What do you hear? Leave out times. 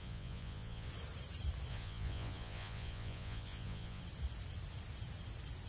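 Steady high-pitched insect chorus, with a low rumble underneath and a couple of faint clicks.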